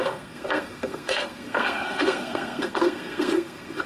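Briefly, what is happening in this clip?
Plastic knobs being turned by hand down onto a lawn mower engine's metal air cleaner cover: irregular small clicks, taps and scraping as they thread on snug.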